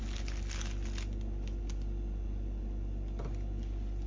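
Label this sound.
wrapping film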